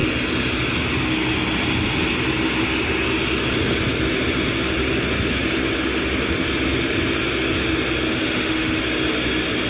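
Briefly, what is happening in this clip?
Glassblowing bench torch burning with a steady roar and hiss, with a low hum underneath.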